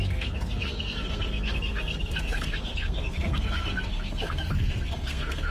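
A brood of young chicks peeping continuously, many short high cheeps overlapping.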